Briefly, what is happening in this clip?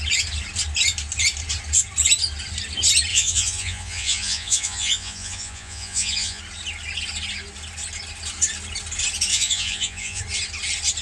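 Caged parrots and parakeets squawking and chirping: many short, shrill calls overlapping without a break, over a low steady hum.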